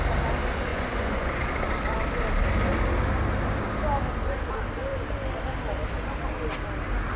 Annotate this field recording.
I recorded this with a not so good Edirol from University. Car sounds, people talking, airplanes passing by and other sounds. It was a Saturday afternoon.